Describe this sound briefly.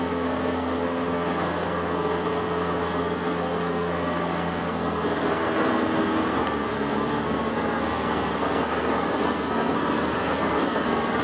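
Cessna 150's Continental O-200 four-cylinder engine and propeller droning steadily in flight.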